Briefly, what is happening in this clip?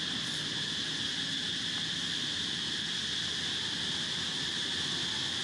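Steady insect chorus, a high, even drone held without change.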